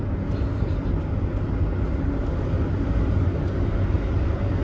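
Wind rushing in through an open car window over the road noise of the moving car: a steady, loud, low rumble.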